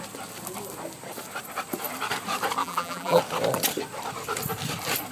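A dog panting softly.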